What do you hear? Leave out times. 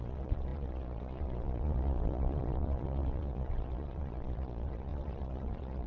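Continuous low rushing sound like running water, a dense hiss with no distinct tones.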